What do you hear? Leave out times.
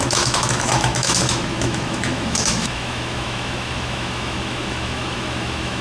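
Typing on a laptop keyboard.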